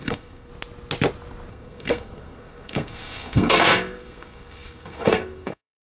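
A handful of sharp, irregular clicks and knocks, with a louder, longer clatter about three and a half seconds in and one more knock near the end, after which the sound cuts off.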